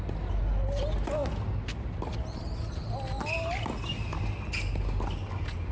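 A tennis ball bouncing on a hard court: a few separate sharp bounces, the loudest about three and a half seconds in. Two short voice-like calls are heard in between.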